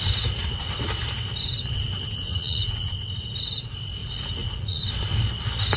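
Night-time insect chorus: a steady high trill with short, higher chirps repeating about once a second, over a faint low rumble.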